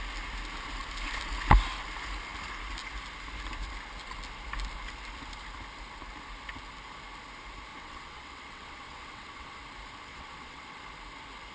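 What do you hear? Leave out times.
Class II–III whitewater rushing around a kayak.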